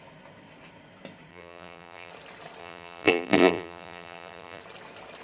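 Chicken simmering in its sauce in a pan: a faint click, then the bubbling and sizzling grows louder as the glass lid comes off. A little past halfway the lid clatters twice, the loudest sounds.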